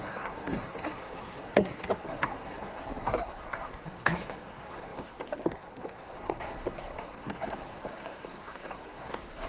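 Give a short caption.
Film soundtrack of a small boat being rowed or paddled: irregular oar splashes and water sloshing.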